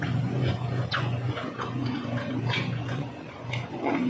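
Small clicks and ticks of a ceramic mug being handled and of quiet chewing, a few separate sharp ticks over a low, steady hum that breaks off now and then.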